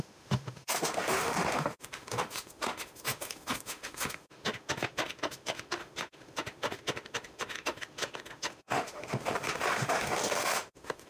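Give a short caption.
Hands handling grocery packaging: cardboard multipacks of juice drinks and fruit pouches being opened and rustled, and items set down in fridge shelves and plastic bins, giving many small clicks and taps.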